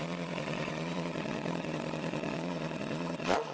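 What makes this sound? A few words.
motorcycle exhaust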